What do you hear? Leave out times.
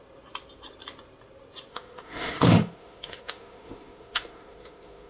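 Paper-craft handling: scattered soft clicks and rustles as a paper doily is dabbed with glue from a fine-tip bottle and pressed onto a paper tag.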